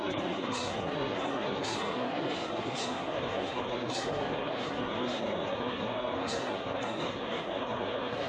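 Paris Métro MP 73 rubber-tyred train running along the line: a steady, loud rolling noise with sharp clicks at irregular spacing and a faint steady whine underneath.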